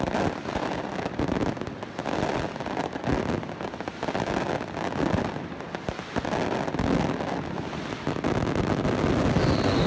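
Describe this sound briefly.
Aerial fireworks going off in a dense, continuous barrage of rapid bangs and crackling bursts.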